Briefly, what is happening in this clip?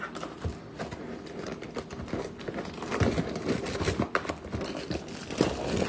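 Crinkling and tearing of trading-card pack wrappers and packaging being handled, with many sharp clicks and taps scattered through it.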